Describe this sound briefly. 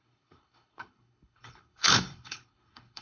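Short bursts of a Ryobi cordless impact driver turning the screw of a crankcase splitter to part the case halves of a Stihl 064 chainsaw engine.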